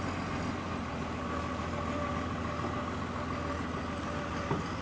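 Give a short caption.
Fiat 110-90 tractor's diesel engine running steadily as the tractor drives slowly up a gravel lane.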